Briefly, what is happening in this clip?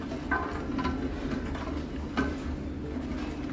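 Long metal spoon stirring a thickening milk-and-flour curry in a pot, with a few sharp knocks and scrapes of the spoon against the pot, over a steady low hum.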